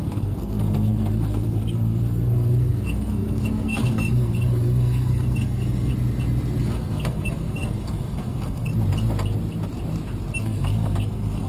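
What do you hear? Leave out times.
Race car engine running hard and continuously, its pitch dipping and climbing again several times as the throttle and gears change, with light ticking rattles over it.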